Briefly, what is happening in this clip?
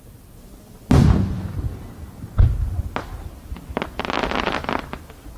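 Aerial firework shells bursting.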